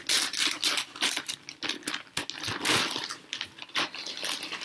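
Plastic courier mailer bag crinkling and crackling as it is cut open with scissors and pulled apart, a quick run of sharp clicks and rustles.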